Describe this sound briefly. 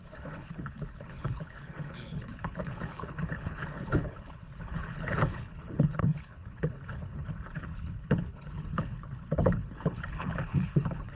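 Small motorboat under way on choppy lake water: a steady low motor drone with water slapping against the hull.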